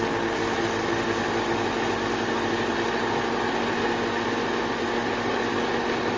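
Electric blender with a dry-grinding jar running steadily, grinding white peppercorns into powder.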